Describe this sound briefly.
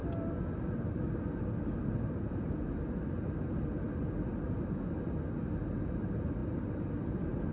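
Steady cabin noise of an Airbus A321-231 in descent, heard from a seat over the wing: an even, low roar of airflow and its two IAE V2533-A5 engines.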